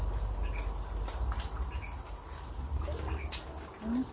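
A steady, faint, high-pitched insect drone, typical of a cricket, holding one tone, over a low rumble.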